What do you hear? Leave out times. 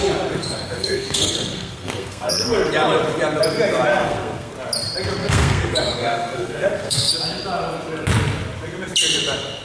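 Basketball being bounced on a hardwood gym floor during play, among players' voices and short high squeaks, all echoing in the large hall.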